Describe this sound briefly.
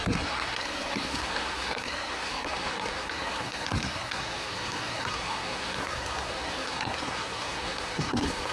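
Rain falling steadily on reeds and leaves: an even hiss with irregular sharp drops striking close by.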